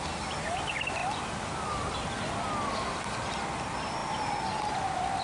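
Steady outdoor background noise with a few short rising bird-like chirps about half a second in, and a faint long tone that slowly falls in pitch through the second half.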